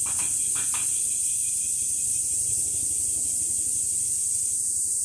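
A chorus of cicadas buzzing steadily on a high, shrill note, with glass wind chimes (fūrin) tinkling briefly twice in the first second.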